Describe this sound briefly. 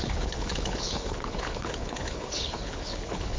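Footsteps of a column of soldiers marching on a dirt street: a dense, irregular stream of boot steps and scuffs.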